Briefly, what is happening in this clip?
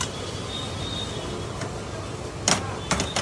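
Metal slotted spatula clicking and scraping against an aluminium frying pan as omelette mixture is spread and pressed flat.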